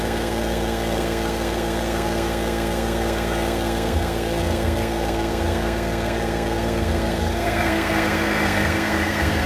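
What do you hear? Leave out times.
Kubota L2501 compact tractor's three-cylinder diesel engine running steadily as the tractor is driven.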